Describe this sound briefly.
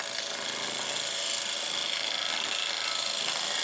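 A turning gouge cutting golden cypress (Cupressus macrocarpa) spinning on a wood lathe: a continuous scraping hiss of the tool shaving the wood.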